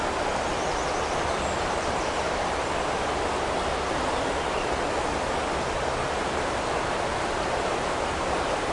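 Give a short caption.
Steady rushing of river water.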